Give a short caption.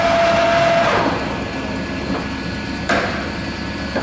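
American Pacemaker engine lathe's geared headstock running with a steady gear whine.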